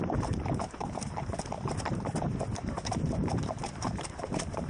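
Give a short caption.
Horse hooves clip-clopping on a sandy dirt track: a run of irregular hoofbeats from the ridden horse and the horses nearby. A low rumble swells and fades underneath.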